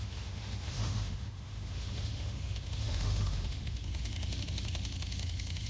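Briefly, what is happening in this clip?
An old pickup truck's engine idling steadily, with a few brief swells of noise over it.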